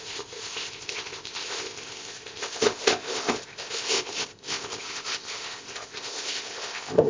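Foam packing wrap and plastic bag rustling and crinkling as a laptop is handled and unwrapped. There are sharper crackles around the middle and a loud one near the end.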